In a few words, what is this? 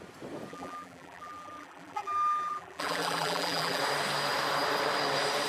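helicopter engine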